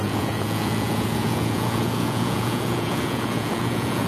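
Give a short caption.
Motorcycle engine running steadily while riding along a road.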